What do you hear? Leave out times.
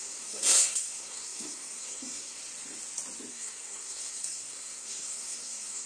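Green peas deep-frying in hot oil: a steady, high sizzle with small crackles throughout.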